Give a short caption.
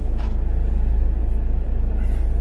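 Steady low rumble of a car in stopped traffic, heard from inside the cabin.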